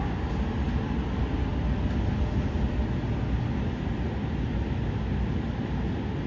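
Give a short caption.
Inside a moving light-rail train: a steady running rumble of wheels on the track and the car's running gear.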